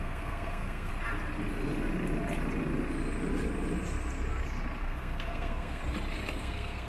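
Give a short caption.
Airport apron shuttle bus running, a steady low engine rumble with faint voices.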